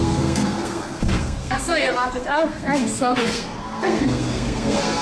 Schwäbisch Gmünd, Deutschland - toilet noise
Schwäbisch Gmünd, Germany, 12 May 2014, 02:07